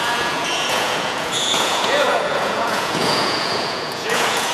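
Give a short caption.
Echoing sports-hall din during badminton: a mix of voices from around the hall, scattered sharp racket hits on the shuttlecock, and short high squeaks of shoes on the court floor.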